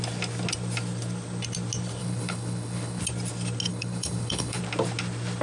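Light, irregular metallic clicks and taps from handling a steel clamping fixture and turning its jack screws with a hex key, over a faint steady hum.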